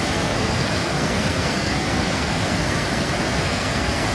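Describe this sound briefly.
Bow River white-water rapids rushing, a steady, unbroken noise of fast water.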